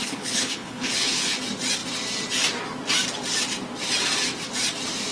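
Lego Mindstorms NXT MindCuber robot's motors and plastic gears running in a quick series of short, gritty whirring bursts.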